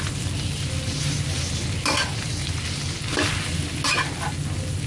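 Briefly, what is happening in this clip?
Metal spatula scraping and knocking against a stainless steel pan as fried rice is stirred and tossed.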